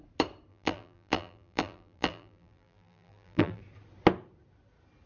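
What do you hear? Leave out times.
A hammer tapping on the cryocooler's metal housing, each blow a sharp ringing knock. After some light handling clicks come three blows.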